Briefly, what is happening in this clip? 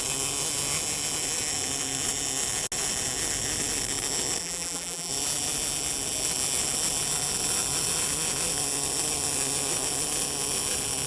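MIG welding arc from a Smartmig 265 Tenya welder laying a continuous bead on thin steel plate: a steady, even buzzing hiss.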